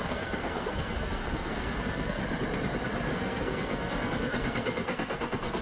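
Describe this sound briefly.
NJ Transit passenger train led by an ALP-45DP dual-mode locomotive passing close by.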